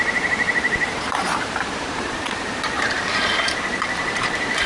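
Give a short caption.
A metal ladle clinks and scrapes against a pan and a stainless steel bowl as soup is ladled out, in a few scattered clinks.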